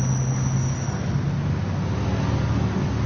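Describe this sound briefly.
Road traffic passing close by: motor vehicle engines and tyre noise running steadily.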